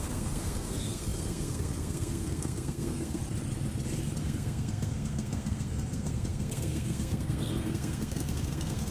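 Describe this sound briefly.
Small motorcycles running as they ride along in a group, with steady road and wind noise; the sound changes abruptly a few times.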